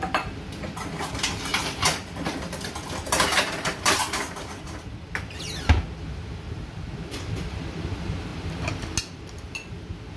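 Kitchen clatter: dishes and utensils knocking and clinking as they are handled on a counter, in irregular bunches, with one heavier thump about five and a half seconds in.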